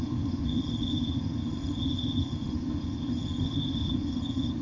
Orvieto (Italy), country house. Cicadas, crickets, wind through ceramic flowerpot.
Cicadas, crickets, wind filtered trough a found empty ceramic flowerpot.
26 August 2010, 21:20